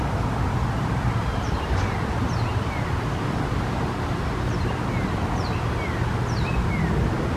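A bird's short, thin, falling chirps repeat at irregular intervals through most of the clip, over a steady low background rumble.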